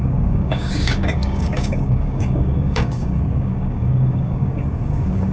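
Tailor's chalk drawn across fabric along a ruler in a few short strokes, marking guide lines, over a steady low hum.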